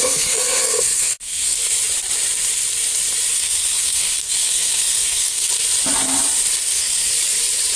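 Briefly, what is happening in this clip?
Small fish frying in oil in a metal pot over a wood fire: a steady sizzling hiss.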